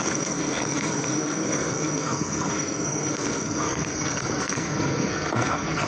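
A steady high insect trill runs throughout. From about four seconds in, sharp snaps and rustles of leaves and twigs sound close by, the loudest a crack about five and a half seconds in.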